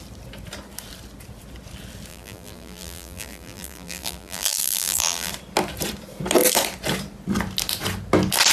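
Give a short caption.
Thick white slime being squished, pressed and stretched by hand, giving irregular crackling and popping squishes.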